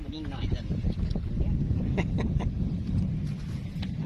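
Wind buffeting the microphone: a heavy, steady low rumble. A few short sharp clicks come about two seconds in.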